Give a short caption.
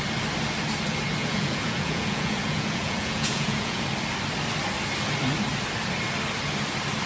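Steady low machine hum with a few faint scattered clicks.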